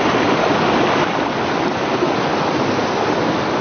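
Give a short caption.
A creek's water rushing over rocks, a steady, even rush.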